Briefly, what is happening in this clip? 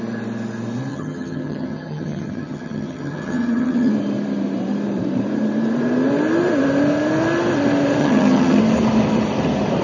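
Car engine and road noise heard from inside the cabin while driving. The engine pitch climbs as the car accelerates and drops back in steps as it shifts up, several times over.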